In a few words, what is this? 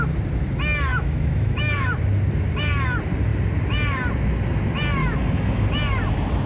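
cat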